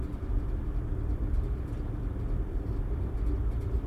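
Low, steady outdoor rumble of field ambience with a few faint ticks.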